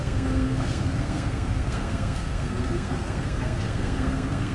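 Busy outdoor night-market ambience: a steady low rumble with indistinct background voices and a few faint clicks.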